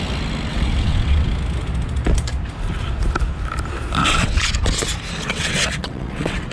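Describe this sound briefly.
Riding a BMX bike over paving stones: a steady low wind and rolling rumble.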